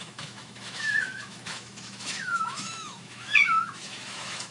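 Young kittens mewing: several short, high-pitched cries that rise and fall, the loudest near the end.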